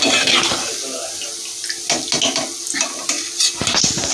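Wire-mesh spider strainer clinking and scraping against a steel kadai as fried gulab jamuns are lifted out of hot ghee: a few sharp metal clicks, the loudest near the end, over faintly sizzling ghee.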